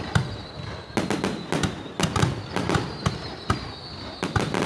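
Aerial rocket fireworks going off: an irregular run of sharp bangs, several a second, often in quick clusters, with the densest cluster near the end.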